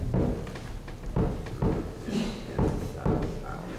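Frame drum struck in a slow heartbeat rhythm: pairs of low beats, the second following the first by about a third of a second, with each pair coming about every second and a half.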